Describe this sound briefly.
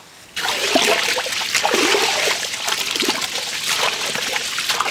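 Water pours into a large aluminium pot of raw rice.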